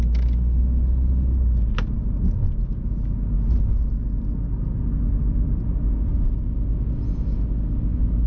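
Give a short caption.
Volvo V40 being driven, heard from inside the cabin.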